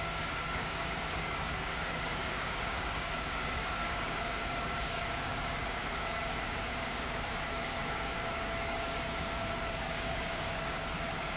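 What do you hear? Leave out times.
Sand dewatering screen running, its two vibration motors shaking the wet sand deck: a loud, unbroken mechanical din with a steady whine over it.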